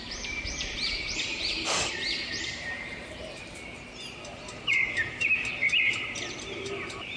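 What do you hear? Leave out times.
Birds chirping.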